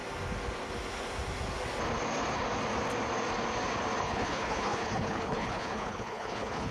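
Helicopter flying past: a steady rush of turbine and rotor noise with a thin high whine, growing louder about one and a half seconds in.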